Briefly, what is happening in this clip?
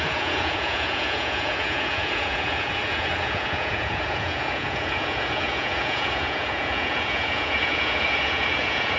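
New Holland 8060 combine harvester running under load while it cuts and threshes rice, a steady, loud mechanical din with a constant low rumble.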